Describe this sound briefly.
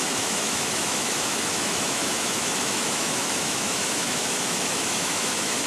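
Steady rushing hiss of a thin waterfall falling down a rock face, constant and unbroken.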